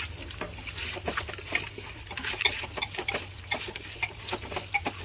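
Raw goat meat being mixed by hand with spice paste and oil inside a metal pressure cooker: an irregular run of short, soft clicks and rustles as the pieces are turned and squeezed.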